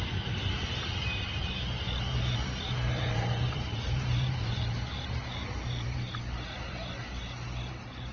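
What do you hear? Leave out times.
JR East E217 series electric commuter trains.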